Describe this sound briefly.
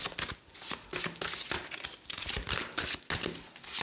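Tarot deck being shuffled by hand: a quick, uneven run of card flicks and riffles.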